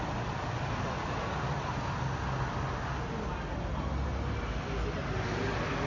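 Car engine running with road and traffic noise, heard from inside the car as it moves off; the low rumble grows stronger from about three and a half seconds in.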